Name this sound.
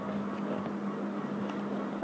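room tone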